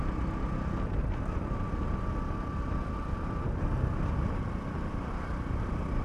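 Hero Splendor motorcycle's single-cylinder four-stroke engine running steadily while riding at road speed, mixed with heavy wind rumble on the microphone. A thin steady whine runs through most of it.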